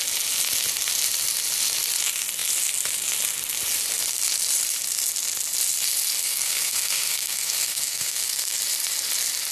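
Skewered chicken sizzling on a small wire grill over glowing embers: a steady hiss with scattered small crackles.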